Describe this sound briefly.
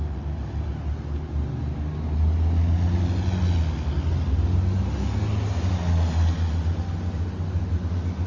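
Diesel engines of a column of eight-wheeled Rosomak armoured vehicles driving past, a steady low drone.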